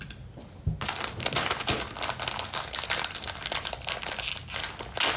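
Plastic mystery bag crinkling and crackling as it is handled and torn open at the top, starting about half a second in with a rapid run of small crackles.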